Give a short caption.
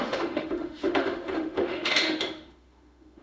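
Ratchet strap being cranked tight.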